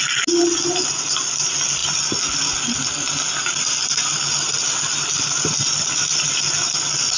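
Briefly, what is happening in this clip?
Chopped chilies, shallots and garlic sizzling in oil in a nonstick wok as the spice paste fries, stirred with a spatula.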